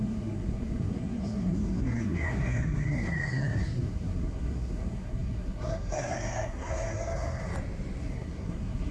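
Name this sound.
rooster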